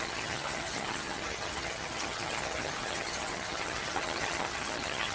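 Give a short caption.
Steady rain falling, with individual drops ticking sharply here and there.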